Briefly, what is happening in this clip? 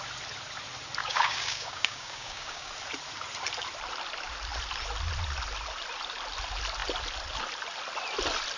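Shallow rocky stream trickling, with the splashes of bare feet wading through the water every so often.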